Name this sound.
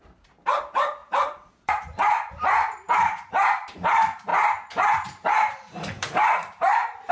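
dog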